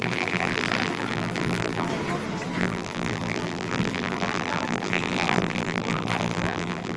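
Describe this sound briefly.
Busy ice rink: voices of many skaters chattering over a steady scraping hiss of ice skate blades gliding on the ice.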